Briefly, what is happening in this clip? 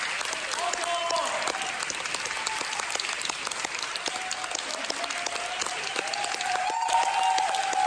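Audience applauding steadily right after the final chord of a wind-band piece.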